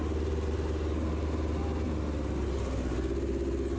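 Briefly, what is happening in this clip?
Ursus tractor's diesel engine running steadily, heard from inside its cab.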